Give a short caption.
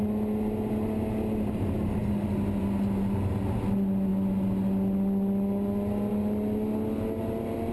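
BMW M3 E36's 3.0-litre straight-six engine running hard on track, heard from inside the cabin.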